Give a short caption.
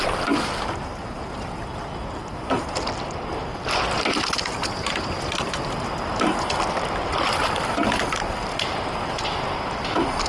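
Racing shell being rowed.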